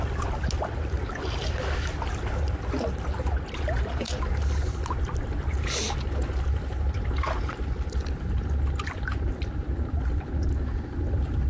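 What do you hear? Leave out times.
Water sloshing and lapping over a steady low rumble, with scattered small clicks and knocks.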